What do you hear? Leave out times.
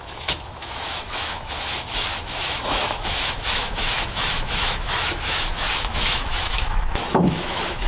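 Soft-bristle deck brush on an aluminum extension pole scrubbing an aluminum boat.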